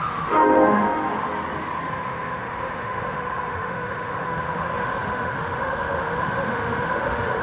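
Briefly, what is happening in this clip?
Osaka Metro 80 series linear-motor subway train departing.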